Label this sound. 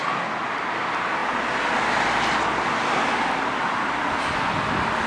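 vehicle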